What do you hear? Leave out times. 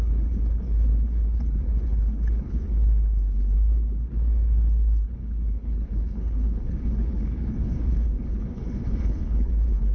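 Off-road vehicle driving slowly along a rough sandy dirt trail, heard from inside the cab: a steady low rumble of engine and tyres that swells and dips with the bumps.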